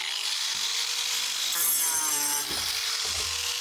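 Angle grinder with a cut-off disc running, its motor tone climbing as it spins up and then holding steady, as it cuts through the rest of a plastic drum's lid. A brief falling squeal comes about two seconds in.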